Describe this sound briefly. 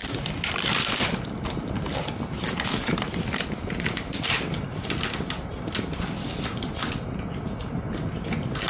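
Jindo-mix dog chewing a chicken stick treat: irregular crunching and clicking of teeth.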